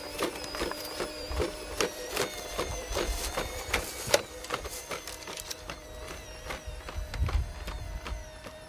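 Boston Dynamics' original hydraulically actuated Spot quadruped robot walking: a steady mechanical whirring tone from its power unit with frequent sharp clicks and footfalls. The hum shifts pitch about two and a half seconds in, and the loudest click comes near the middle.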